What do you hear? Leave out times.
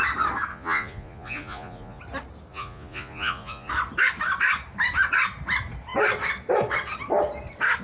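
Dogs play-barking: quick, high-pitched yaps over and over, in clusters, from a Bouvier des Flandres puppy and a long-haired Chihuahua at play.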